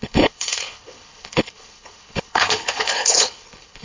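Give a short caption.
Small metal screws and laptop display hinges clinking as they are handled and set down on a wooden desk, in about eight short scattered bursts of clicks with a brief metallic ring.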